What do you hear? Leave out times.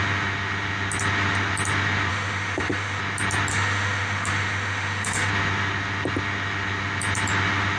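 Irregular computer mouse and keyboard clicks, about a dozen scattered through, over a faint steady electrical hum.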